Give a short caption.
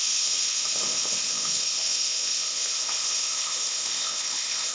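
Small battery-powered DC motor of a homemade PVC-pipe water pump switched on and running steadily at high speed, with water gushing from the pipe's outlet into a plastic tub.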